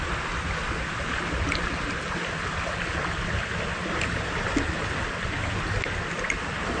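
Creek water trickling steadily, with a few sharp clicks about five and a half seconds in and a short cluster of them near the end.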